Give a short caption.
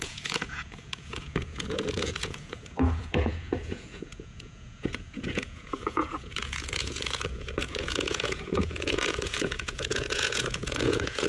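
Plastic mixing bucket squeezed and flexed by hand, the cured epoxy lining inside cracking and releasing from the walls and bottom.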